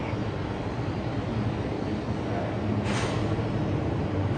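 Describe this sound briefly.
A steady low rumble of background noise.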